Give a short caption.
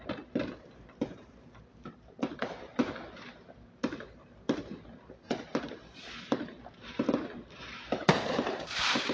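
Aerial fireworks going off.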